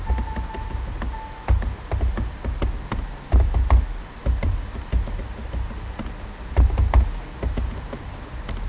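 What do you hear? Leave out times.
Computer keyboard being typed on in irregular runs of key clicks with dull low thumps, as router configuration commands are entered. A few faint short beeps sound now and then.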